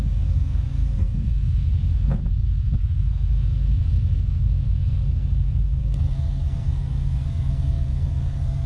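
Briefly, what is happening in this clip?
Ferry's engines running in a steady low rumble with wind on the microphone.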